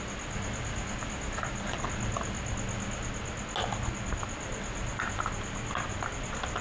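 Small plastic toy pots, pans and lids clicking and clacking against each other as they are handled, in scattered light taps, with a sharper knock about four seconds in and a cluster of clicks a second or two later.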